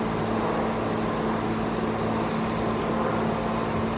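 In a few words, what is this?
diesel train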